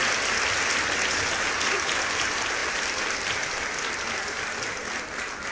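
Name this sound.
applause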